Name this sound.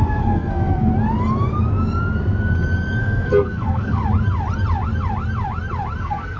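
siren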